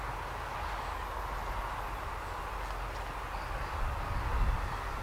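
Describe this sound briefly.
Distant Class 35 Hymek diesel-hydraulic locomotive's Maybach V16 engine running steadily as it pulls slowly away.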